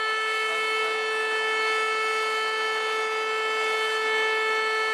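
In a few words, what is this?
siren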